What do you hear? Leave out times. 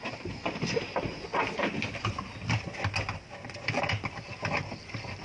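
Car seat belt webbing pulled and rubbed across a painted board, with irregular clicks and knocks as the belts are handled and fastened into their buckles.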